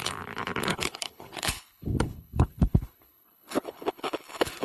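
Close handling noise on the recording device: about two seconds of rustling and scraping, then a few sharp knocks, the loudest near the three-second mark, followed by a couple of faint taps.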